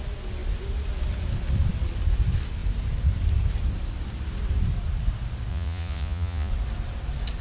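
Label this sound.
insects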